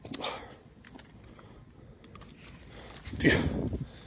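An Alaskan malamute sniffing along the ground, with small scattered clicks. Near the end comes a short, loud rush of breath.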